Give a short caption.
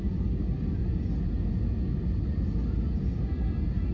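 Steady low rumble of an Airbus A320 in flight, engine and airflow noise as heard inside the passenger cabin.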